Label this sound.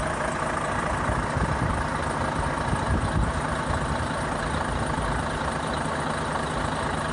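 truck engine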